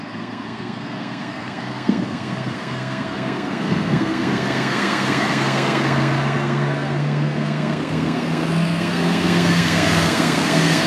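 DB Class 642 Desiro diesel multiple unit running past, its diesel engines giving a steady hum that steps up in pitch about halfway through. Wheel and rail rushing swells as the train goes by.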